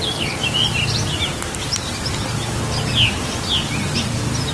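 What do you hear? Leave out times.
Several songbirds calling and singing in short, scattered phrases over a steady low hum.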